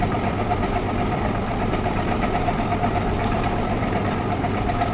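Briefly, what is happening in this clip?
A steady motor-like hum with a constant mid-pitched whine, unchanging throughout, with a few faint clicks.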